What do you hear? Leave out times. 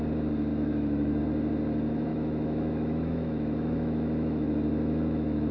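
1997 Lexus LX450's 4.5-litre straight-six engine running at a low crawl with a steady drone.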